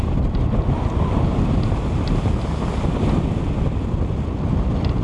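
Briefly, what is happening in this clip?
Steady, loud airflow buffeting the microphone of a camera mounted on a hang glider in flight.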